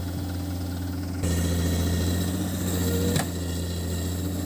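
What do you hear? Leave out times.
Loaded dump truck's diesel engine idling steadily.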